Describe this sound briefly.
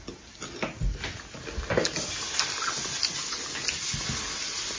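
A metal spoon scraping and clicking against a plastic tub as gram-flour batter is stirred and spooned out, over a faint steady sizzle from the hot tawa.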